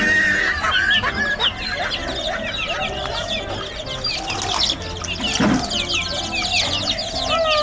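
Chickens clucking over a dense, continuous chorus of short high chirps, with one sharp knock about five seconds in.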